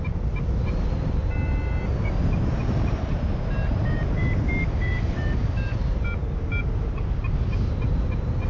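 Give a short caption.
XC Tracer Maxx variometer beeping its climb tone.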